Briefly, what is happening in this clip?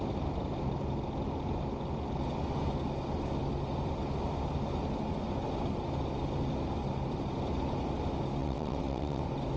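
Cessna 172's piston engine and propeller droning steadily, heard from inside the cabin.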